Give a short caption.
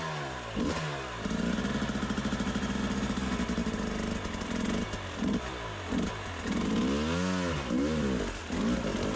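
Enduro dirt bike engine revving up and down in repeated short throttle bursts while the bike is ridden slowly through a rough creek gully.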